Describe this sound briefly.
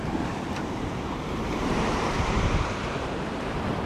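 Ocean surf breaking and washing across a rocky reef shelf: a steady loud wash of white water that swells louder several times as waves break.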